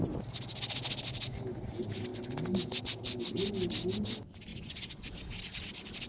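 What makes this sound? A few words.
hand float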